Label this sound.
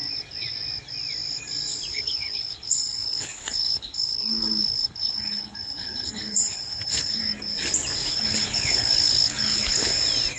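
songbird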